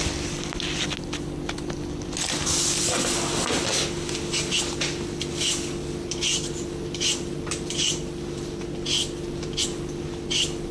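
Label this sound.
potato peeling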